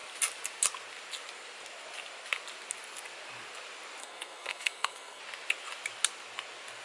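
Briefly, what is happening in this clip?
Eating by hand: irregular sharp clicks and cracks as a small piece of cooked food is picked apart with the fingers and bitten, over a steady hiss of forest ambience.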